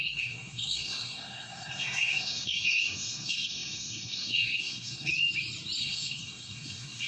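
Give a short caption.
Many birds chirping and singing at once, a dense, unbroken stream of short, high notes overlapping one another.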